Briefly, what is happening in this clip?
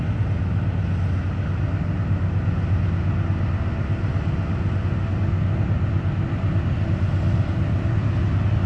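Two BNSF diesel freight locomotives working under power as they approach from a distance, a steady low engine rumble.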